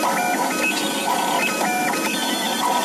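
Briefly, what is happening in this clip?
Large-format DIY 3D printer working.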